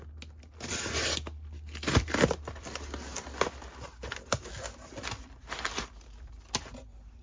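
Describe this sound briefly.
A cardboard shipping box being slit and torn open.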